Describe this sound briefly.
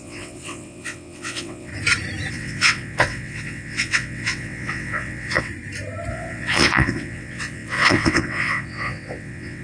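Kitchen knife cutting soft dough sticks against a wooden chopping board: irregular sharp taps and knocks of the blade on the wood.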